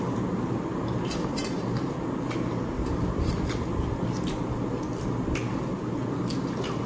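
Eating sounds: irregular short, wet clicks and smacks of chewing and handling food, over a steady background hum.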